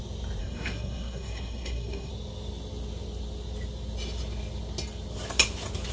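A utensil clinking and scraping against a stainless-steel mixing bowl as pancake batter is stirred. There are a few scattered taps at first, and they come more often near the end. A steady low hum runs underneath.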